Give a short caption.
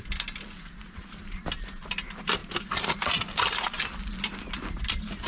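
Steel shovels scraping and chopping into dry, stony soil, with irregular clinks of stones and grit.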